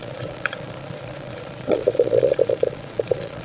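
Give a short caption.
Water sounds heard underwater through a camera's waterproof housing: a faint steady hum.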